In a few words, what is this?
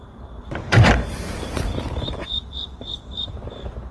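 door lock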